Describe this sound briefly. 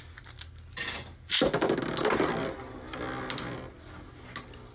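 Two Beyblade spinning tops, one of them a Pegasus fitted with metal and 3D-printed upgrade parts, spinning and clattering against each other in a plastic stadium.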